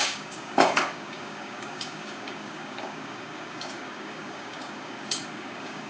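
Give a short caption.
Sharp cracks and knocks as a cooked lobster claw's shell is broken open by hand.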